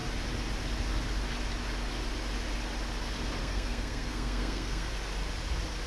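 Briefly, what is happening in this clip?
Steady background hiss with a faint low hum underneath and a few faint ticks; no distinct sound stands out.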